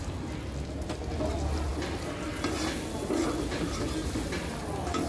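Chicken frying and sizzling in oil in a metal kadai as raw potato cubes are tipped in, then stirred with a metal slotted spoon that scrapes against the pan now and then.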